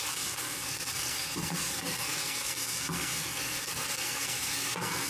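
Pieces of chicken sizzling in canola oil in a frying pan, a steady hiss, with a few short knocks as it is stirred.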